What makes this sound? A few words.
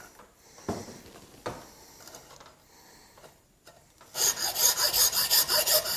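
hacksaw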